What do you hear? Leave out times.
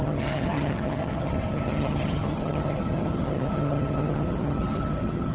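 Cat mini excavator's diesel engine running steadily under load, with a steady high hydraulic whine, as its bucket works through crushed rock.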